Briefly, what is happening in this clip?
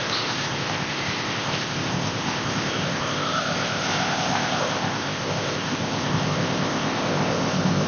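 A steady low drone under a constant outdoor hiss.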